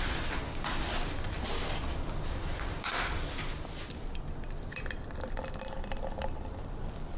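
Small handling sounds: cloth rustling and light knocks, with a sharp click a little before halfway, then scattered clicks of paint jars and thick green paint dripping and pouring into a glass jar.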